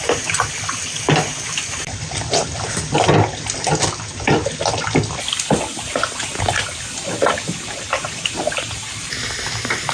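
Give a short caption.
Apricots in syrup boiling in a large aluminium pot on a wood-fired stove: irregular bubbling pops, a few louder than the rest.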